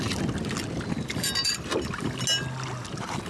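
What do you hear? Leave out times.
Scattered sharp clicks and scrapes of oyster shell as a hand pries a live oyster open, over a low steady hum.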